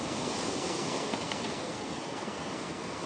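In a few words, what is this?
ocean surf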